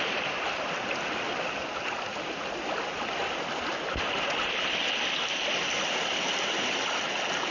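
Shallow creek water rushing steadily over rocks in a riffle. A single brief knock sounds about halfway through.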